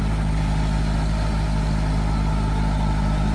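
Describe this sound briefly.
Massey Ferguson 185 tractor's four-cylinder diesel engine running steadily as the tracked tractor works through flooded paddy mud.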